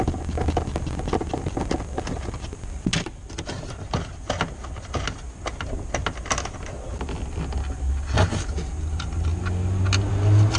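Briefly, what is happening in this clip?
Irregular light clicks and rattles of a metal nut driver and hard plastic as the tail light's mounting nuts and wiring connector are worked by hand.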